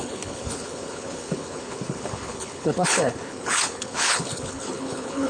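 Honeybees from a strong, newly hived colony buzzing around their wooden hive box in a faint, steady hum. A few brief scrapes or rustles come about two and a half to four seconds in.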